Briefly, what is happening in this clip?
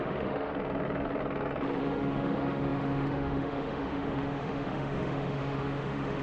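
Search-and-rescue helicopter flying low overhead, its rotor and turbine giving a loud, steady drone.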